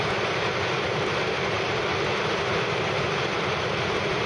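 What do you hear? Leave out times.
Steady road and wind noise of a car driving at highway speed, an even rushing hiss that does not change.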